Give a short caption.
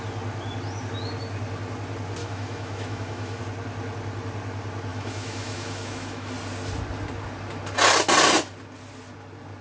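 Small electric fan motor running steadily on top of a homemade foam-box air cooler, a constant hum.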